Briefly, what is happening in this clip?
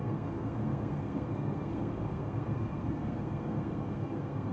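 Flour mill machinery running, a steady low rumble, heard as a film soundtrack over a hall's loudspeakers.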